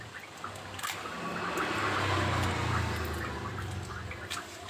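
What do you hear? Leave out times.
Kitchen scissors snipping through raw gourami on a wet floor: scattered small clicks of the blades and wet handling.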